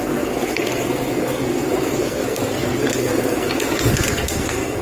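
Aquarium filter running, a steady watery rush with a low hum, with a cluster of sharp clicks and a low thump a little past halfway through.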